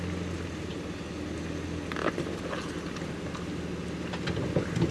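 Jeep Grand Cherokee's engine running at low, steady revs, with scattered knocks and clatter from about two seconds in.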